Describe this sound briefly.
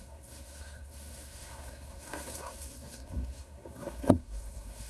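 Handling noise from fitting together sections of an artificial Christmas tree.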